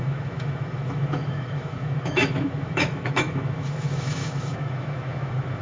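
A pot lid clinking three times against the rim as it is set onto a white pot on the stove, followed by a brief hiss, over a steady low hum.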